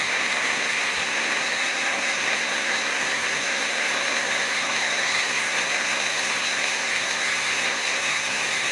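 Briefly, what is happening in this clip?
A few scattered knocks and clicks.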